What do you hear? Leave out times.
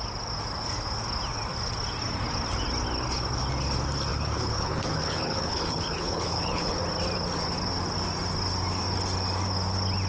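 Insects chirring steadily at a high pitch.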